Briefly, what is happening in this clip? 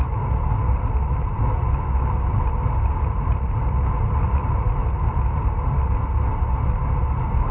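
Wind buffeting the microphone of a bicycle-mounted action camera while riding.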